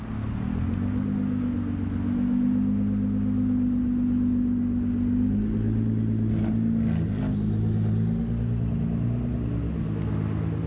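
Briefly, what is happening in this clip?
Engines of several sports cars running at low speed as they drive slowly past one after another: a steady low engine hum that shifts in pitch as cars come and go.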